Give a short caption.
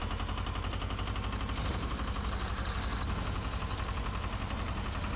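Tomo Vinković TV 731 compact tractor's engine running steadily with a rapid, even knocking beat, driving its front-mounted snow blower through deep snow.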